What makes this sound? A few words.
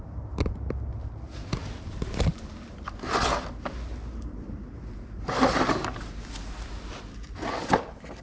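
handling noise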